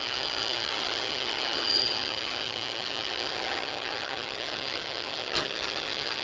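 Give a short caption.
Double-stack intermodal freight cars rolling past: the steady noise of steel wheels running on rail.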